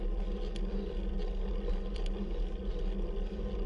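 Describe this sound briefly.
Steady rumbling ride noise picked up by a camera on a bicycle climbing a hill, with scattered faint ticks throughout.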